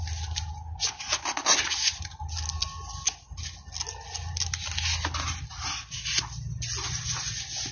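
Hands rustling and crinkling the paper pages of a picture book, with irregular crackles throughout and a page turned near the end, over a low steady hum.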